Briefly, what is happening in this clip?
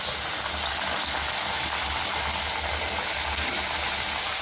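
Raw rice-flour chakli dropped into hot oil in a kadhai and deep-frying.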